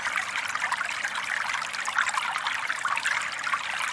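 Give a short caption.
A gentle stream flowing steadily: a continuous light trickle and splash of water, with little deep rushing.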